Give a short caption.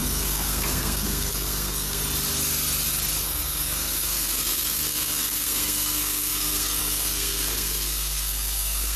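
Servo-driven high-speed thread tapping machine running: a steady motor hum under a constant hiss.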